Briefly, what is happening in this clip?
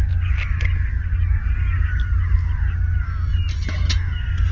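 A flock of birds calling continuously, many short chirps overlapping, over a steady low rumble, with a few sharp clicks.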